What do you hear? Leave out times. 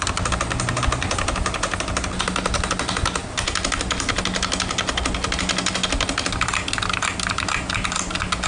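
Superframe Crepz 60% mechanical keyboard with Outemu Brown tactile switches and PBT double-shot keycaps being typed on in a keyboard sound test, a rapid, continuous clatter of key presses.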